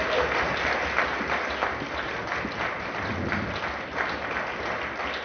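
Audience applauding: many people clapping steadily, easing off slightly toward the end.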